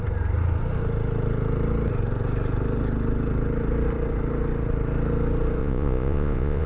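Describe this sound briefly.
TVS Apache RTR 160 BS6 motorcycle's single-cylinder engine running steadily at low speed over a rough dirt track, with tyre and road noise.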